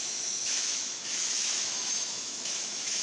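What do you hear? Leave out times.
Workshop machinery noise from an H-beam welding line.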